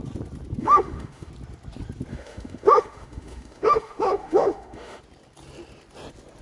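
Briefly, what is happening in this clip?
A dog barking at the camera.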